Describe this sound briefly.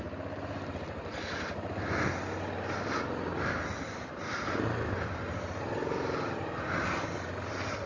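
Motorcycle engine running at low speed, with short irregular sounds over it.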